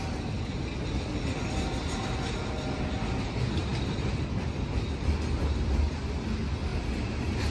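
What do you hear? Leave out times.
CSX freight train rolling past: a low rumble with railcar wheels clattering on the rails.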